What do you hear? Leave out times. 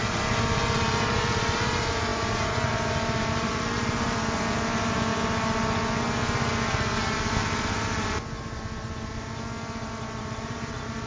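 A motor running steadily, with several held pitched tones over a broad hiss.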